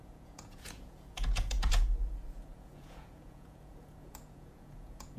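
Computer keyboard typing: a quick run of keystrokes about a second in, with a few single clicks scattered around it.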